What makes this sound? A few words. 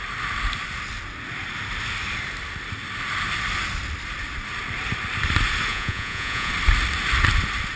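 skis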